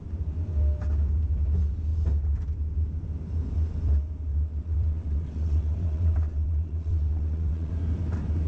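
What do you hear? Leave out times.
Komatsu hydraulic excavator's diesel engine running with a steady low rumble.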